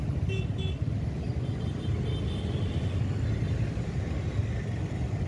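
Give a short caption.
Ride noise from a motorcycle on the road: a steady low rumble of engine and wind on the microphone, with a few faint, short high toots.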